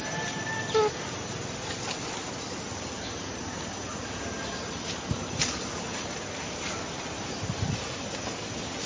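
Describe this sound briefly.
Insects shrilling in one steady, high, unbroken tone.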